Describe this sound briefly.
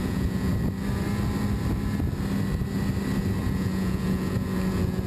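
Snowmobile engine running steadily at trail speed, heard from on the machine itself.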